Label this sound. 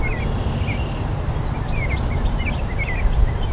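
wind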